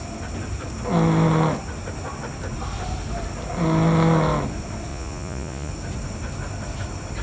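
Pug snoring in its sleep: two pitched snores, each about half a second long, a couple of seconds apart.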